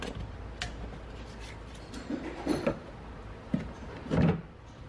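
Plastic clicks, scrapes and knocks as a car door speaker's plastic frame is worked loose and pulled off the metal door frame after its screws have been removed, with a louder knock about four seconds in.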